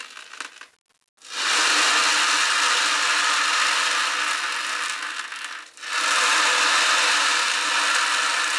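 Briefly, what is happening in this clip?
Ocean drum (sea drum) tilted slowly back and forth, its beads rolling across the drumhead in a faint hiss that imitates breaking waves.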